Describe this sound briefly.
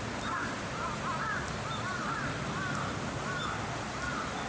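Wild birds calling outdoors. A run of short, lower-pitched calls fills the first part.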